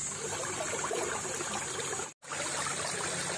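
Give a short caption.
Water flowing steadily along a concrete-lined irrigation channel, a continuous rushing trickle.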